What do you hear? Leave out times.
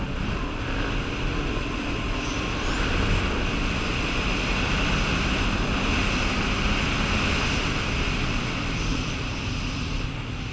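Honda 420 ATV's single-cylinder four-stroke engine running under way on a dirt trail, its pitch stepping up and down with the throttle, with wind buffeting the microphone.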